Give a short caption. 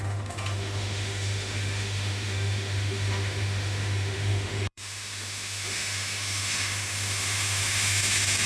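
Sliced onions sizzling in hot oil in a frying pan as they are stirred.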